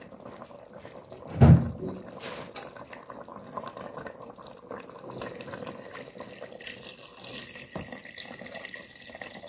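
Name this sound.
pouring water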